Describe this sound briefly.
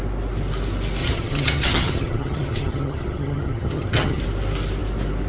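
A cotton saree being laid out and smoothed by hand on a wooden table.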